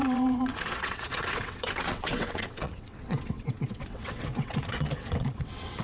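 Shredded cheese poured from a bag into a stainless steel pressure-cooker pot, then a spoon stirring thick macaroni, scraping and knocking against the pot in quick uneven clicks.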